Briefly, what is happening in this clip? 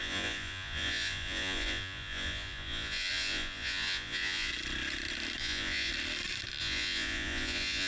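Dirt bike engine heard from the rider's onboard camera while riding a motocross track. The engine note rises and falls as the throttle opens and closes, with knocks and rattles as the bike goes over the bumps.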